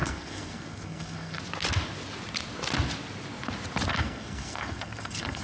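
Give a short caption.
Bible pages being leafed through close to a lectern microphone: a string of irregular, short paper flicks and rustles, some of them sharp.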